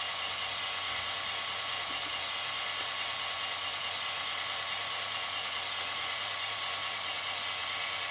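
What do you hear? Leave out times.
Model diesel locomotive of Belgian series 55 (B-Models) giving out a steady mechanical drone, with a constant low hum beneath and a few faint knocks.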